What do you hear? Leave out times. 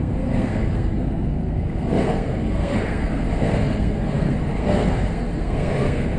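Steady road and engine noise of a car driving at speed, heard from inside the cabin, with a low rumble from the tyres.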